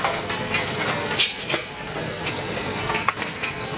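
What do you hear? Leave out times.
Steady mechanical rattle and hum of a conveyor-belt sushi bar's belt, with a few sharp clicks over it. Close-up chewing of a crisp fried gyoza dumpling.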